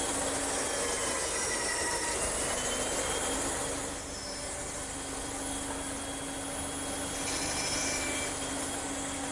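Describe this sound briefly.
Bandsaw running and cutting through wooden slats to finish their tenons.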